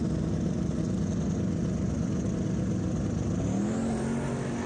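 Two drag cars' engines held at high revs on the starting line with a rough, rapid stutter, then launching about three and a half seconds in, the engine pitch rising steadily as they accelerate away.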